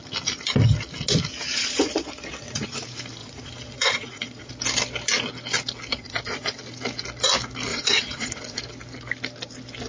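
A utensil stirring and turning soft, cooked-down collard greens and smoked turkey in a pot, with a handful of scattered clinks and knocks against the pot over a faint low steady hum.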